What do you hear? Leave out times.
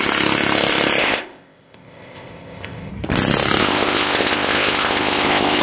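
Pneumatic multi-impact air hammer rattling rapidly against sheet metal, stretching and laying over a flange edge.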